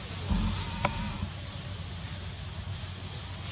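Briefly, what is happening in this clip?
Steady, high-pitched drone of forest insects.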